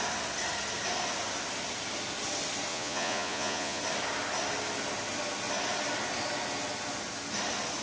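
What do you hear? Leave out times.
Stick (shielded metal arc) welding on steel pipe: the electrode's arc runs as a steady hiss across the whole sound.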